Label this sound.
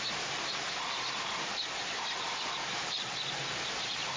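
bird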